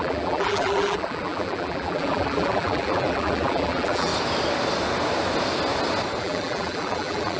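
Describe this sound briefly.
Steady rushing airflow and engine noise inside a KC-135 Stratotanker's boom operator station during aerial refuelling.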